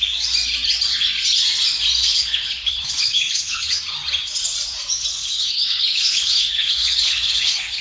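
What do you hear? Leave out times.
Many small birds chirping continuously in a dense, high-pitched chatter.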